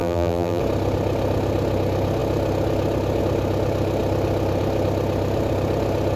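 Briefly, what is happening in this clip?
VW Passat B4 1.9 TDI four-cylinder diesel idling steadily in hard frost shortly after a cold start, running unmuffled because its exhaust system is missing.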